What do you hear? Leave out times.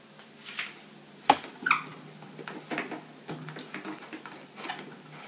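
Handling noises of water supply hoses being disconnected from a washing machine's plastic inlet valve fittings: scattered clicks, taps and rustles.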